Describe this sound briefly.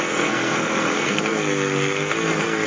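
1972 Johnson 25 hp two-stroke outboard running with its lower unit in a barrel of water.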